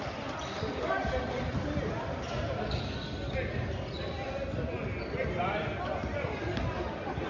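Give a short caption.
Basketball game sound in a large gymnasium: players and spectators calling out over one another, with a basketball bouncing on the hardwood floor in sharp knocks, all echoing in the hall.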